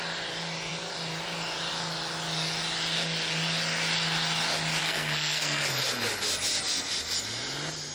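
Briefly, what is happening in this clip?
A modified pulling tractor's engine runs hard under full load.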